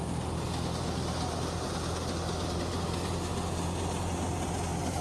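Paddy thresher machine running steadily, threshing rice, with a constant low hum and rushing noise.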